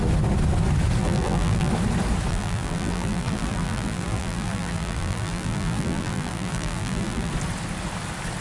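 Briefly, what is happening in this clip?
Steady rain with rolling thunder.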